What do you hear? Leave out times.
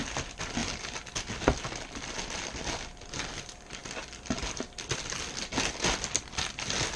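Sealed plastic bags of model-kit runners crinkling and rustling as they are lifted and shuffled in a cardboard box, with scattered sharp clicks and taps of the bagged plastic parts knocking together.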